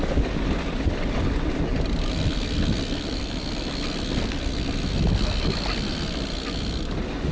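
Gravel bike riding over a sandy dirt trail: steady tyre rumble and wind buffeting the action camera's microphone, with a few short knocks from bumps, the loudest about five seconds in.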